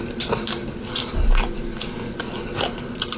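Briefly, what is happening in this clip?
Close-miked chewing of a bagel burger: faint, irregular wet mouth clicks and smacks.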